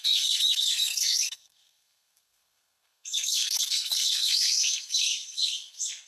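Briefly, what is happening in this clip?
Brown-eared bulbul nestlings begging for food: a dense chorus of rapid, high chirps.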